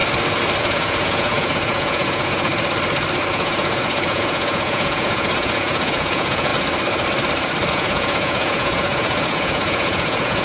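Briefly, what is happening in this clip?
Multi-needle embroidery machine stitching a fill at full speed: a fast, even needle clatter with a steady mechanical hum, unbroken throughout.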